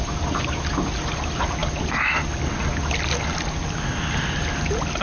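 Steady low wind rumble on the microphone with water moving around a small boat. A short noise comes about one and a half seconds in, and a louder one right at the end.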